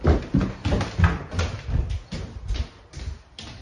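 Footsteps, a steady run of short, low thumps about three or four a second.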